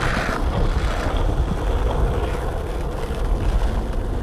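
Skateboard wheels rolling over rough asphalt: a steady, low rumble.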